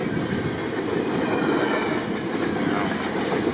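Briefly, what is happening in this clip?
Freight train of boxcars and lumber-loaded centerbeam flatcars rolling past close by: a steady noise of steel wheels on the rails with a constant clickety-clack of wheel clicks.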